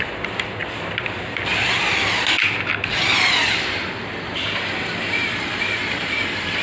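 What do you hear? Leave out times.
Electric motors of a Lego Technic Power Functions remote-controlled tipper lorry whining, with scattered sharp clicks and knocks from the plastic parts.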